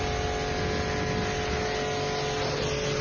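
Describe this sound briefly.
Pressure washer's high-pressure water jet spraying against a car's painted body panels: a loud, steady hiss, with a steady hum underneath.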